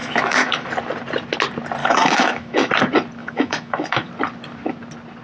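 Someone chewing crunchy Harvest Rice Stick snacks, with irregular sharp crunches that thin out toward the end.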